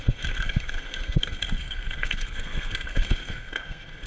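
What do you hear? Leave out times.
Mountain bike riding fast down a rocky gravel trail: tyres crunching over loose stones, with frequent sharp knocks and rattles as the bike hits rocks and bumps, over a steady low rumble of wind on the microphone.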